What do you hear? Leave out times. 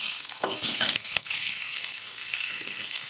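Chopped onions, garlic and green chilli sizzling in hot oil in a kadai, with a steady hiss. A metal spatula scrapes and clinks against the pan now and then as they are stirred.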